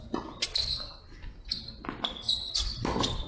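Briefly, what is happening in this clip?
Tennis ball struck by rackets in a doubles rally: a string of sharp pops.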